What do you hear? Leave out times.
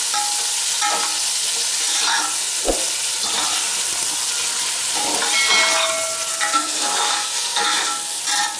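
Mutton pieces frying in hot oil in an aluminium pot (the bhuna stage, browning the meat with onions and spices), stirred and scraped with a metal spoon. A steady sizzle runs under repeated scrapes and ringing clinks of metal on the pot, with two sharper knocks.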